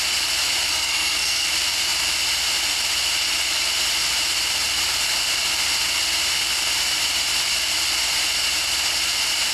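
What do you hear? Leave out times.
Small aircraft's engine running steadily, with wind noise rushing past the camera; an even, unchanging drone.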